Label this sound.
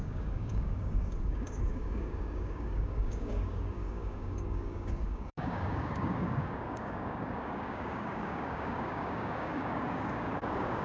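traffic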